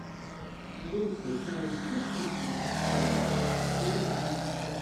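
A 250cc Moki radial engine in a large-scale RC Sukhoi SU-31 runs as the plane flies past. It grows louder to a peak about three and a half seconds in, then eases off near the end.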